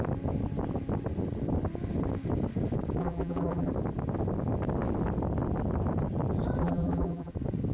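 Microphone handling noise from a phone whose lens and microphone are covered: a loud steady rumble with dense crackling and clicking as the microphone is rubbed.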